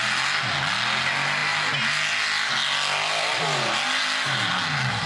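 Mud truck's big engine revving hard under throttle, its pitch dropping and climbing again several times as the tires spin in the dirt, over a steady hiss of spinning tires and thrown dirt.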